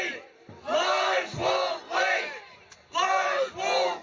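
A man shouting a protest chant into a microphone, with a crowd of protesters shouting along. The short phrases repeat about once a second, in pairs, with brief pauses between them.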